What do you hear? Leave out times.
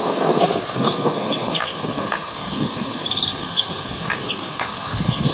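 Insects calling in a steady, high-pitched chorus with a fast pulsing rhythm, with a few small clicks.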